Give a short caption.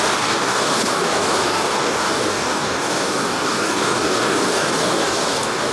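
Ocean surf washing and breaking against a rock shelf, a steady wash of waves.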